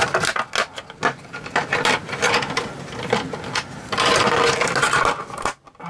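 Clear plastic blister packaging being handled, giving a string of sharp clicks and crinkles.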